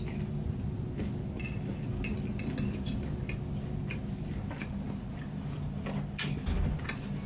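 Close-miked chewing of a mouthful of food: scattered soft, wet mouth clicks, with one sharper click about six seconds in, over a faint low steady hum.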